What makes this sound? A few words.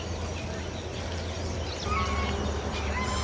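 goose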